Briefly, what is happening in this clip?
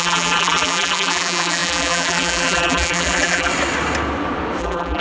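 Electric drill spinning the worm shaft of a home-made worm gear and worm wheel set, the motor whining steadily over the meshing gears.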